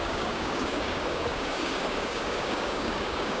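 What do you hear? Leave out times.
Steady rushing of a large, fast-flowing river's current running over riffles.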